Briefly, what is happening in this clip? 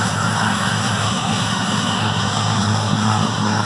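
Diesel engine of a Tigercat 720E wheeled feller buncher running steadily as the machine works the stand, a strong low drone throughout.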